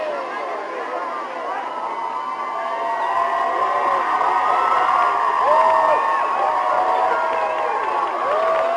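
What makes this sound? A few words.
crowd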